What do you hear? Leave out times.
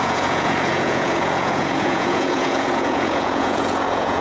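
Mil Mi-26 heavy-lift helicopter running on the runway ahead of takeoff.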